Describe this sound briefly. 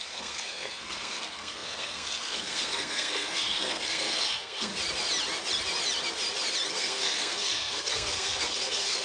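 Cordless drill boring a 3/4-inch Harbor Freight bit into a Dana 60 steel steering knuckle, the bit screeching and squealing as it cuts metal to enlarge a tapered hole.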